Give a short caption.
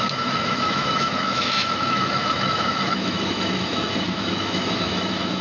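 Motor-driven millstone grinding rock salt.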